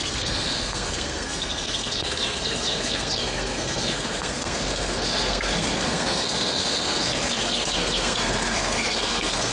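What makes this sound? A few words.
fountain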